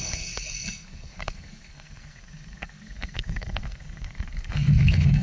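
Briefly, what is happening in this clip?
Diver breathing underwater through an Apeks scuba regulator.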